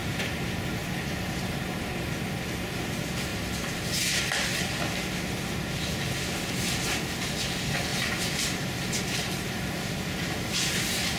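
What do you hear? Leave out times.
Room tone of a lecture hall: a steady hum with scattered short rustles and clicks.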